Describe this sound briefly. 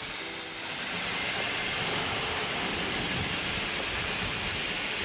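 CNC plasma cutting torch hissing steadily as it cuts through a large steel pipe.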